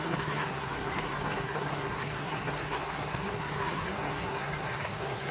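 Steady low hum with an even hiss: constant kitchen background noise.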